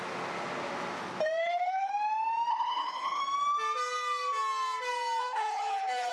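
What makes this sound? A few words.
fire truck siren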